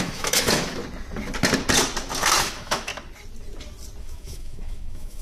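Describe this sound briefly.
Plastic clicks and knocks of an OKI B6200 laser printer's top cover and paper tray being opened and handled. They come as a run of separate strokes.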